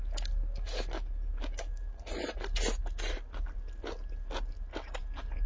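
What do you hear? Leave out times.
Close-miked eating of a spicy cold noodle salad: wet chewing with many quick mouth clicks and smacks, and a few longer, louder mouthfuls. A steady low hum runs underneath.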